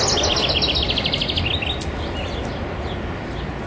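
A songbird singing a fast trill of repeated high notes that fall steadily in pitch, lasting about two seconds, followed by faint outdoor background.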